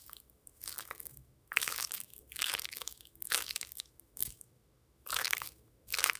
Sound effects > Other
Wet-Slimy-Squishy-Goo-Limo-Organs-Blood footsteps-ambience-fast movement-slowmovement HIGH QUALITY AUDIO
I made this sound using some raw chicken in a bowl, pretty wired to make but here is it for y'all!